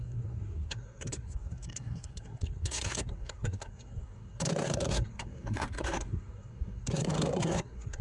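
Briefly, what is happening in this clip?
Metal hand tools working on engine mounting bolts: about six short bursts of metallic rattling and scraping, with light clicks and knocks between them.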